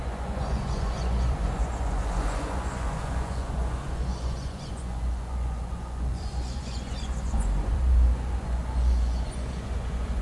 Early Morning at a downtown neighborhood Was a work day.